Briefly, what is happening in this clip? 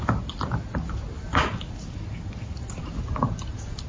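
Akita Inu gnawing and biting on a hand-held stick of beef sinew: irregular chewing with sharper crunching bites scattered through, a few of them loud. The sinew is too tough for her to bite a piece off.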